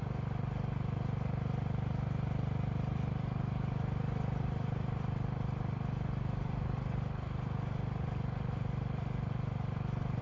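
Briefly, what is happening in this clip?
Honda GB350's air-cooled single-cylinder engine and exhaust while riding at a steady cruise: a low, even engine note with little change in pitch.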